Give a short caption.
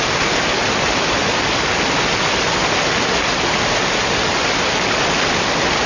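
Waterfall rushing: a steady, even wash of falling water with no breaks or changes.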